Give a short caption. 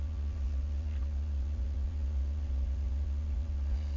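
Loud steady electrical hum with a buzz of evenly spaced overtones.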